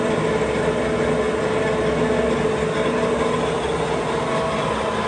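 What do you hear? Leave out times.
LeBlond Makino Regal engine lathe running under power, its spindle and chuck turning, with a steady gear whine.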